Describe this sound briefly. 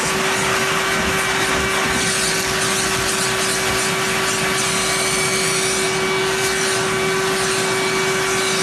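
Vacuum cleaner switched on.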